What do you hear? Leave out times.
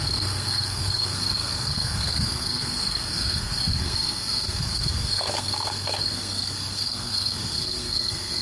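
A chorus of insects, such as crickets, chirping in a steady, evenly pulsing high-pitched trill that runs on without a break.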